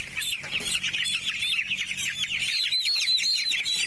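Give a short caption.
A large flock of 12-day-old broiler chicks peeping continuously, many voices at once in a dense, unbroken chorus. A low steady hum runs underneath.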